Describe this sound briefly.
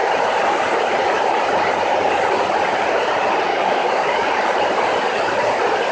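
Water pouring over a low dam's spillway and churning through the rapids below, a steady rushing noise that does not change.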